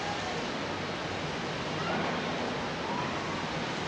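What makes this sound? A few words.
ambient noise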